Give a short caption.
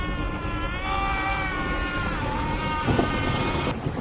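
Steady heavy rain.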